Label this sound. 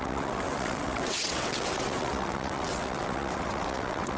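pot and spoon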